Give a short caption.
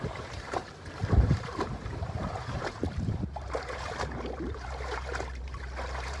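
Shin-deep water in an inflatable pool splashing in a steady rhythm as legs march high through it, each step a slosh and slap of water.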